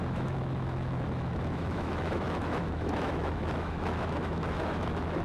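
Motorcycle engine running at a steady cruise, with wind rushing over the rider's microphone.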